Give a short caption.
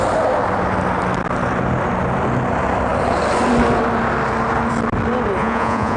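Busy road traffic: cars and a truck passing close by without a break, with a steady engine hum under the tyre noise.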